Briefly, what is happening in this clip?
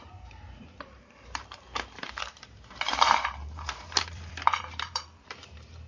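Foil-lined snack wrapper crinkling as it is handled, and small wafer cubes tipped out onto a nonstick metal pan, landing with a scatter of light clicks and taps.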